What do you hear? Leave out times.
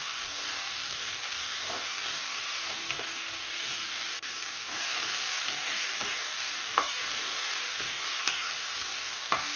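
Sliced mushrooms frying in oil in a nonstick pan, stirred with a wooden spatula: a steady sizzling hiss with a few sharp knocks of the spatula against the pan.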